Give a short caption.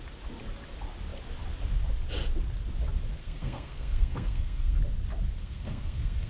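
A boat moving on the water: a loud, rough low rumble with scattered splashes of water against the hull.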